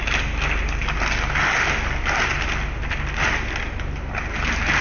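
Clear plastic wrapping rustling and crinkling in several irregular bursts as a wrapped air rifle is handled and lifted out of its foam packing. The loudest crinkle comes a little under two seconds in.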